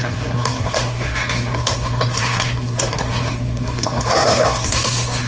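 Pomeranian eating dog food from a bowl: irregular light clicks and ticks of food against the bowl, a little louder about four seconds in.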